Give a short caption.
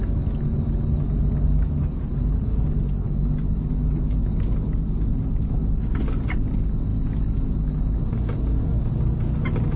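Mercedes-Benz Actros truck's diesel engine running steadily under way, heard from inside the cab on a rough gravel quarry track.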